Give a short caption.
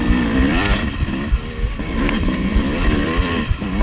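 Yamaha YZ two-stroke dirt bike engine revving up and falling off again and again as the throttle is worked on a trail ride, over a steady low wind rumble. One sharp knock late on.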